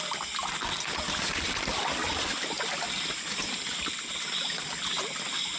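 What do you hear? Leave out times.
Water trickling and splashing.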